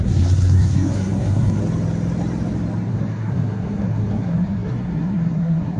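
Pickup truck driving, heard from inside the cab: a steady low engine drone with tyre and road noise, briefly louder about half a second in.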